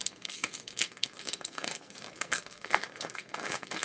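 Plastic wrapper of a football trading-card pack being crinkled and torn open by hand: a dense, irregular run of sharp crackles.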